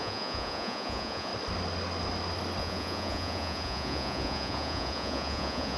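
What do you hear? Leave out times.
Forest stream water running and splashing over boulders in small cascades, a steady rushing.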